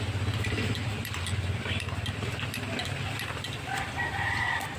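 Metal spoon stirring in a drinking glass, clinking against the glass many times over a steady low hum. Near the end a rooster crows once, in one long held call.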